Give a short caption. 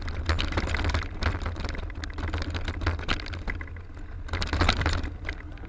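Mountain bike ridden fast over a rough dirt trail: steady, uneven clattering and rattling of the bike over the bumps, with a low rumble underneath.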